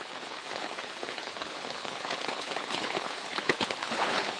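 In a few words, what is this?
rain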